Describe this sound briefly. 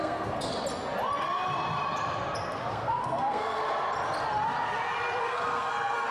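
Futsal match play in an echoing sports hall: players' shoes squeaking repeatedly on the hardwood court, with sharp knocks of the ball being struck and players' voices.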